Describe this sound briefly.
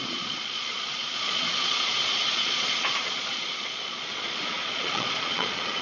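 Sawmill band saw running with a steady high whine and hiss, with a few short knocks as the log is shifted on the saw carriage.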